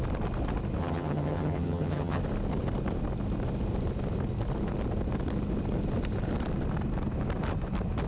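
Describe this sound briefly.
Heavy wind buffeting on the microphone over the steady drone of a touring motorcycle's engine cruising at road speed.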